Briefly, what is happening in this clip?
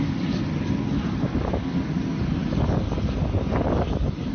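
Farm tractor's diesel engine running steadily as it pushes the jet back: a loud, rough, even rumble, with a thin steady whine above it.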